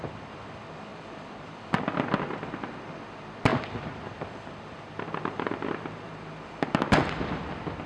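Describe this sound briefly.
Aerial firework shells bursting in a display.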